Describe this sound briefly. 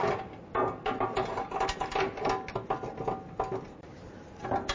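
Sheet-metal underbody shield being held up and bolts started by hand: irregular metallic clinks, taps and rattles, a few louder knocks that ring briefly.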